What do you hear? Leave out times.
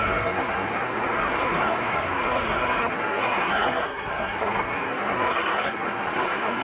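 Fiatagri 180-90 tractor running steadily under load, powering a Rotor stump grinder as its vertical cutter grinds a stump into wood chips.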